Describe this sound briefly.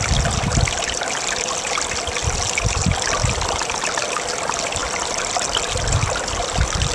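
Small spring-fed stream trickling and spilling over rocks and moss, a steady water sound, with occasional low rumbles.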